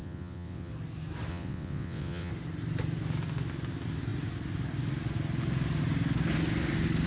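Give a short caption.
Outdoor ambience.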